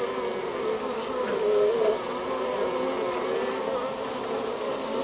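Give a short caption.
Honeybees humming close inside the hive.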